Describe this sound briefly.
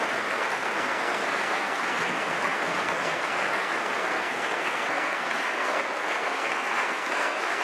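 Sustained applause: many people clapping steadily and evenly, the audience joined by choir and orchestra members.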